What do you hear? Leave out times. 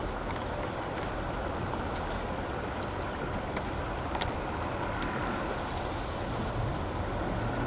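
Steady rush of turbulent water pouring from a dam's open spillway gates around a drifting boat, with a few sharp clicks and knocks.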